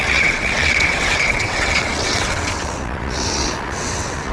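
Steady low rumble of wind on the action camera's microphone. A thin high tone fades out about halfway through, and a run of short, evenly spaced high-pitched pulses starts about three seconds in.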